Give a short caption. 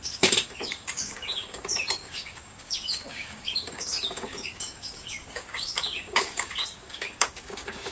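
Clinks, knocks and rattles of sheet-metal parts being handled while an old window air conditioner is stripped by hand for scrap, with birds chirping throughout.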